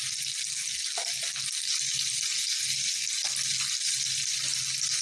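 Chopped garlic sizzling in melted butter in a pan: a steady frying hiss flecked with small crackles, over a faint low hum.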